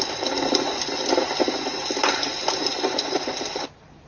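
Wood fire crackling faintly: a steady hiss with scattered small pops, one sharper crack about halfway through. It cuts off suddenly just before the end.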